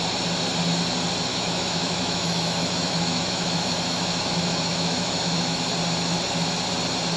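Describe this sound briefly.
A TIG arc from a Tweco Fabricator 141i inverter welder burning steadily.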